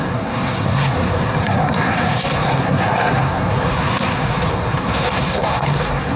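Paper backing being peeled off foam gasket tape and the tape pressed onto the aluminium trailer skin: crinkling and light clicks, over a steady low hum.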